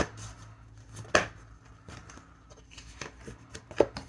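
A deck of oracle cards being shuffled by hand: a few sharp snaps and light rustles as the cards slap together. The loudest snap comes about one and a half seconds in, and a small cluster follows around three to four seconds in.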